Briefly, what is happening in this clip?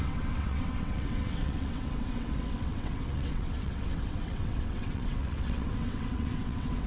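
Diesel engine of a Volvo dump truck running steadily under load, heard from inside the cab as the truck creeps along with its bed raised, spreading gravel, with a continuous rattle from the cab and chassis.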